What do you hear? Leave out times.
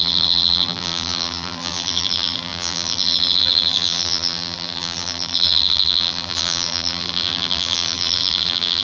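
A songbird singing over and over: each phrase is a high note that slurs downward.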